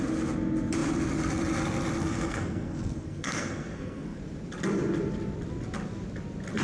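Skateboard wheels rolling over rough concrete, with about five sharp clacks of the board's tail popping and the deck landing during pop shove-it attempts, all echoing off the concrete walls of an underpass.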